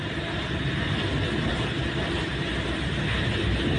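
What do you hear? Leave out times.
A long-haul freight train's empty open wagons rolling past directly below: a steady rumble with rapid rattling and clatter of wheels on the rails.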